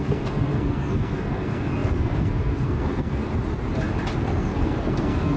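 Steady low rumble of street background noise, with a few sharp clicks scattered through it.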